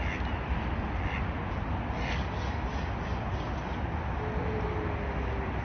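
Three short, harsh bird calls in the first two and a half seconds, crow-like caws, over a steady low rumble of outdoor background noise.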